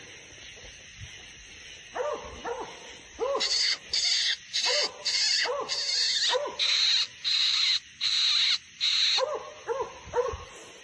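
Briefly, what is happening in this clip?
Redbone coonhound barking at a treed raccoon.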